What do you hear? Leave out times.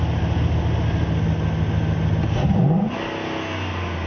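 The 6.0-litre V8 of a 2009 GMC Sierra 2500HD idles steadily, breathing through a newly fitted open-filter cold air intake.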